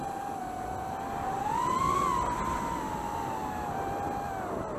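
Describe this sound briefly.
Emax Tinyhawk micro FPV drone's brushless motors and propellers whining in flight, the pitch rising and falling with the throttle.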